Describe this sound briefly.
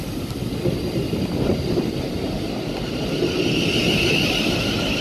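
South Western Railway electric multiple unit pulling out of the station, its traction motors whining as it gathers speed.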